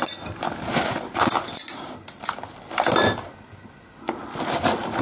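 Metal spanners clinking and rattling against each other on a workbench as they are picked up and sorted through: several sharp clinks with a brief ring, the loudest about two and a half seconds in.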